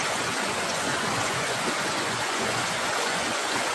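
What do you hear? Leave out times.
Shallow stream running over rocks: a steady rush of flowing water, with a few short splashes in the last part as hands grope in the water along the bank.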